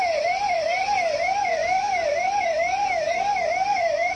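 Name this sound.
siren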